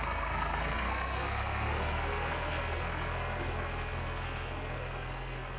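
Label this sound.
tractor engine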